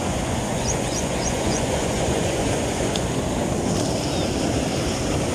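Steady low outdoor background noise, with four short high chirps about half a second in and a faint tick later on.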